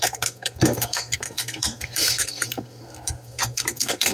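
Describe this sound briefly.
Fork stirring thick tzatziki in a speckled enamelware bowl: quick, irregular clicks and scrapes of the fork against the enamel.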